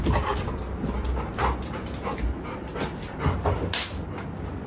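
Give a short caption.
Labrador puppy making dog sounds during rough play, amid scattered clicks and knocks as it scrambles over the wooden sofa and the tiled floor.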